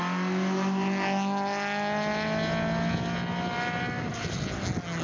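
Hillclimb race car's engine pulling hard under full throttle, its pitch climbing steadily for about four seconds before easing and dropping slightly near the end as the car goes away up the course.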